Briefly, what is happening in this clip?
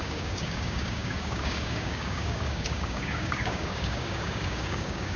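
Steady outdoor background hiss with faint, scattered small ticks.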